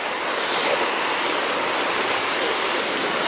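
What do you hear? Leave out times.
Steady rushing noise with no distinct events, slowly getting a little louder.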